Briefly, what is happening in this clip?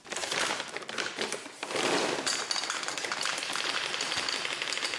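Dry cat kibble being poured from its bag into a bowl.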